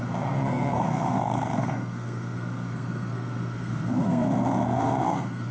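A sleeping dog snoring: two long, rasping snores about four seconds apart, each lasting under two seconds, over the steady hum of an air conditioner.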